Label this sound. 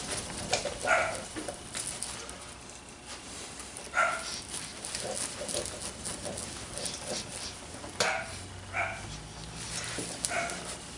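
dog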